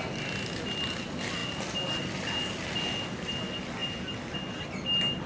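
Train door-closing warning beeper on a Sydney suburban train: a single high beep repeating about twice a second while the passenger doors slide shut, with a couple of knocks in the second half.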